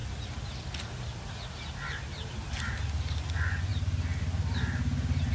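Crows cawing over and over, about one call every three-quarters of a second from about two seconds in, over a low steady hum that grows louder partway through. A single sharp click comes just before the end.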